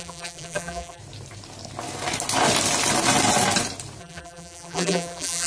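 Fried vegetable Manchurian balls tipped from a bowl into a metal kadhai of boiling gravy, a wet splashing hiss for a couple of seconds. Near the end comes a sharp clink of a utensil against the pan.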